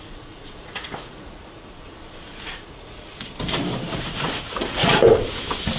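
A book being slid off a shelf of a wooden bookcase, rubbing and scraping against the wood and the books beside it for about two seconds in the second half, with a sharp knock near the end.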